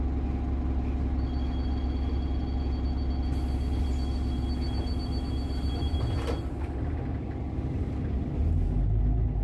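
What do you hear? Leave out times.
Inside a city bus: the engine hums steadily at a stop.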